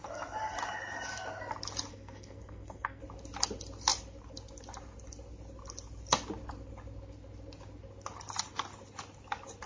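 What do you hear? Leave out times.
Soft clicks and taps of small plastic stationery pieces being handled and pressed into a plastic packaging tray.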